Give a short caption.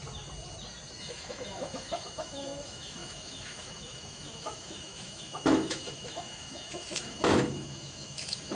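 Chickens clucking: a handful of short, loud clucks spread through the stretch.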